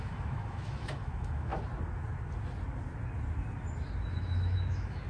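Microfiber towel being rubbed over a car's painted hood, faint, over a steady low hum, with a few light clicks.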